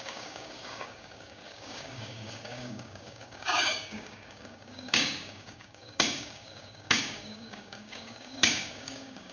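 A cleaver chopping through a corn cob, about seven sharp chops roughly a second apart, starting about three and a half seconds in.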